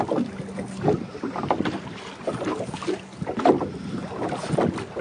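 Wind buffeting an unshielded camera microphone in uneven gusts, with rumbling and thudding: no wind shield was fitted.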